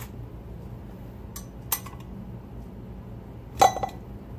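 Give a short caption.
Irregular sharp taps and metallic clinks, about ten in all, some with a short ring, from hand tools and a feeler gauge against the aluminium case and end plates of a 6-71 Detroit Diesel blower while the rotor-to-case clearance is being set. A steady low hum runs underneath.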